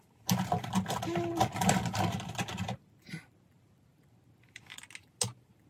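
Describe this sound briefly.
Small hard makeup containers being handled.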